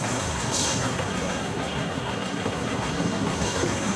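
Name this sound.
engine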